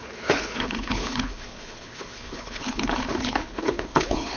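Small scooter carburettor being pushed and worked back into place by hand among its hoses: faint rubbing and rustling with scattered clicks, the sharpest about half a second in and again near the end.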